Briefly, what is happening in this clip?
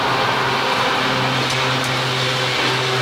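Steady mechanical hum with a constant low drone and an even rushing noise, unchanging in pitch and level.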